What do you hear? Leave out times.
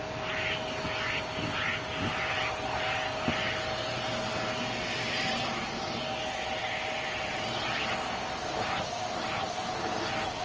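Hart Pro bagless upright vacuum running steadily with a constant whine, its nozzle tool sucking and rubbing in short irregular strokes across leather upholstery.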